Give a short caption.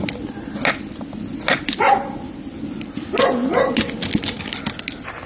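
Kitchen knife cutting garlic cloves on a wooden chopping board: sharp, irregular taps of the blade on the wood.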